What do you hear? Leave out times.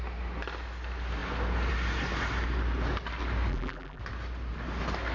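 Ice hockey play heard from the stands: skates scraping on the ice and a few sharp clacks of sticks and puck, over a steady low hum of the rink's building.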